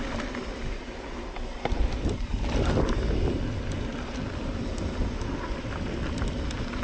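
Wind rumbling on the microphone while riding an electric mountain bike over a trail, with tyre noise and scattered rattling clicks from the bike. The rumble grows louder for a second or two about two seconds in.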